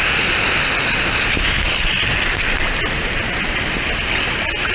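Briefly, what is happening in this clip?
Shallow, rocky mountain creek rushing over small rapids: a steady wash of moving water.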